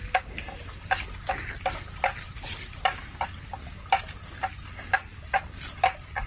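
Water buffalo cropping and chewing grass: a run of short, crisp tearing sounds, two or three a second and irregularly spaced. A faint steady high hum runs underneath.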